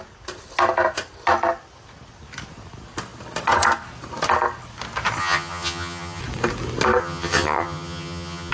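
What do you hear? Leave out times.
Billiard balls clacking as they are handled and dropped into a clear plastic tube: separate sharp knocks, each with a brief ring.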